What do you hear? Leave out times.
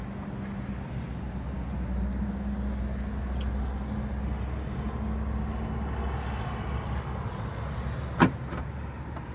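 Citroën C8 2.0 HDi diesel engine idling with a steady low hum that swells and fades.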